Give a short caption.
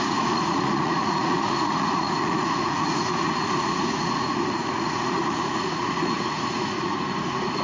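Fendt tractor pulling a Hawe manure spreader at work, the engine and the spreader's rear spreading beaters running steadily under load. The sound gets slowly a little quieter.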